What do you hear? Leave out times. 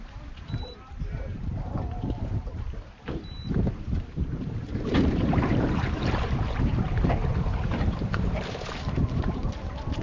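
Wind rumbling on the microphone, with scattered knocks and rattles of crab pots and rope being handled in an aluminium dinghy.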